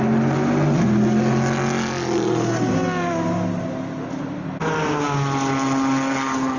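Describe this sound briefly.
GT race car engines at trackside, their note rising and falling through gear changes as the cars corner.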